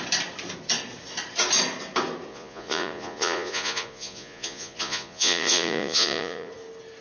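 Screwdriver prying and scraping at a stuck metal cap, giving a run of metal clicks and knocks with two louder scraping clanks in the second half, the first with a faint ring.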